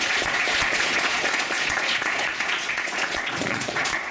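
An audience applauding to welcome a speaker: many people clapping steadily, thinning out near the end.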